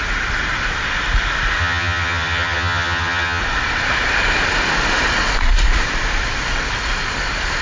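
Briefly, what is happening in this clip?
Steady outdoor background hiss at the shore.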